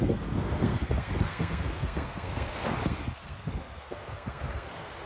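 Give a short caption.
Small waves breaking and washing up a sandy shore.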